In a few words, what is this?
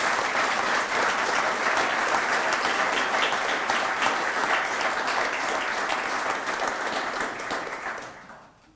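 applause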